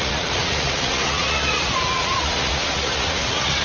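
Steady rush of falling water from a waterfall, an even hiss with a low rumble underneath.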